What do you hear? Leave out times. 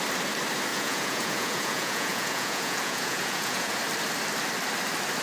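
Heavy rain mixed with small hail falling steadily, pattering on parked cars and wet pavement, with an even, unbroken hiss.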